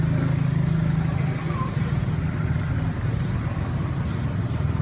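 A motor vehicle engine running steadily, a low hum.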